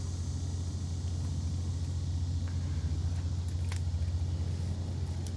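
Water running into a stone spring cistern, heard as a steady low rumble with a faint hiss above it and a few faint clicks.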